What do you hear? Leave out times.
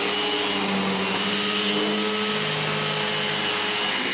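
Electric power sander running steadily while sanding the outside of a wooden box, its motor pitch dipping and rising a little as it is pressed into the work.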